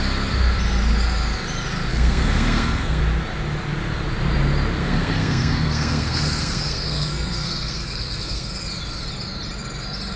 土地銀行台南分行, West Central Dist., Tainan City - Swallow
Early morning street, Swallow, Bird sound, Traffic sound
臺南市, Taiwan, 5 October 2019